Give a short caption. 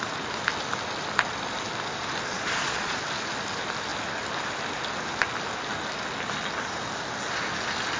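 Meat frying in hot oil in a frying pan.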